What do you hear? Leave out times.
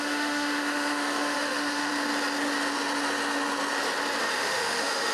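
Electric blender switched on abruptly and running at a steady pitch, grinding fresh herbs, green chillies and garlic with a little water into a wet chutney paste.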